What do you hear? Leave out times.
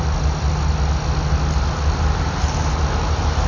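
Crickets chirping steadily in the background, over a constant low rumble.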